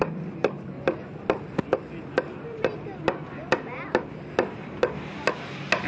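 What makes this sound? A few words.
adze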